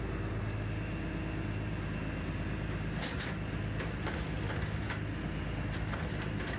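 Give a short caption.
John Deere 324G skid steer's diesel engine running steadily.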